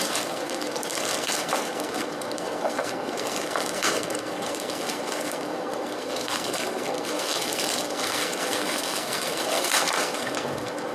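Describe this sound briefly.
Clear plastic bag wrapping a small tabletop reflector telescope crinkling and rustling in irregular bursts as it is handled.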